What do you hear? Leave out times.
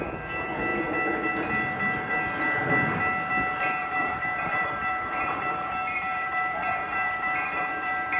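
Metra commuter train at the station, its rumble under a steady ringing.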